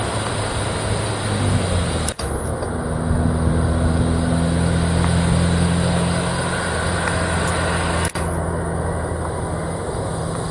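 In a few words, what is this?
engine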